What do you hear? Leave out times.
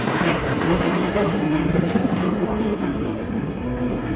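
Steady, loud roar of jet engines as a formation of Snowbirds CT-114 Tutor jets flies past.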